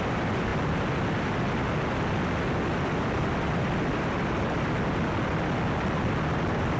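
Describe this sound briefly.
Steady rushing airflow over a camera mounted on the outside of a small plane in flight, an even roar with no distinct engine note.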